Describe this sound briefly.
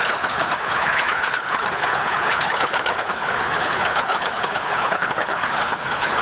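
Two 15-inch gauge miniature railway trains running side by side at speed: a steady, loud rumble and rattle of coach wheels on the rails, with a high steady ring running under it.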